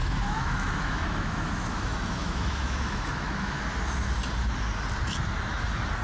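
Steady street traffic noise with a low rumble, with no single event standing out.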